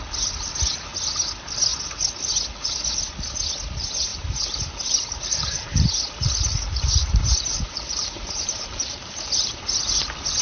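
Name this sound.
animal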